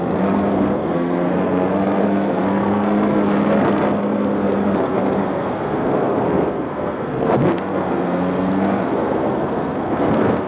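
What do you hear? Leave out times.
Motocross bike engine revving up and dropping off again and again as the rider accelerates, shifts and backs off around a dirt track, with a few sharp knocks along the way.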